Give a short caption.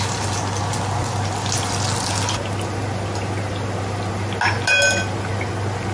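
Kitchen sounds over a low steady hum.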